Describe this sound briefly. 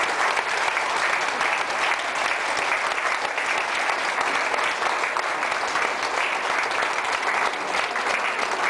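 Audience applauding.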